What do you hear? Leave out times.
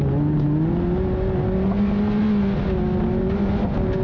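Peugeot 106 autocross car's engine heard from inside the cabin at racing speed, its revs rising and falling again and again as it accelerates, changes gear and lifts off for corners.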